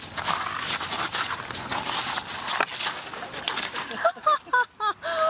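Noisy rustling and scraping with many sharp clicks as a seesaw is bounced hard over gravel. About four seconds in, after one rider is thrown off, come short bursts of a person's voice ending in a held note.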